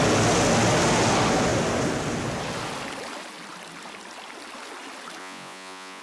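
Loud, steady roar of rushing floodwater churning in a torrent. It fades gradually from about one and a half seconds in.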